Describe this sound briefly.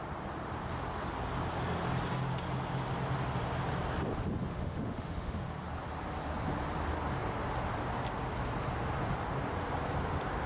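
Road traffic running continuously, with vehicle engines humming low as cars go by; the noise eases off briefly a few times and builds again as more vehicles pass.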